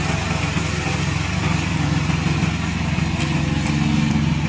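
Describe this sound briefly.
Petrol engine of a remote-controlled tracked slope mower running steadily as the mower cuts tall dry grass.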